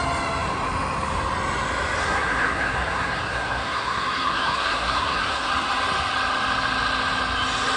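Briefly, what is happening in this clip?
Radio-controlled Liebherr 956 model excavator at work: a steady whine from its motors that rises and falls in pitch as the arm digs, swings and dumps dirt into a model dump truck.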